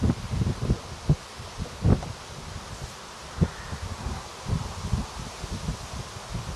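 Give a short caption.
An Arabian horse's hooves thudding dully and unevenly on a sand arena surface as it is ridden. Leaves rustle in the wind behind.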